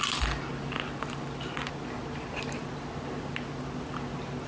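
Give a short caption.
A person eating at a table.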